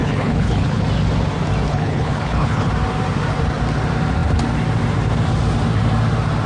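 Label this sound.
engine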